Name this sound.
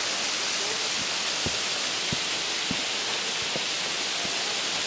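waterfall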